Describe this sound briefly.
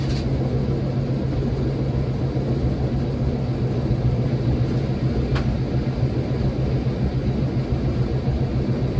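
A 2007 Whirlpool washing machine running steadily late in its permanent press cycle: a continuous low hum with a rumble beneath.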